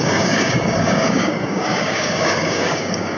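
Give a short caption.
Airplane flying overhead.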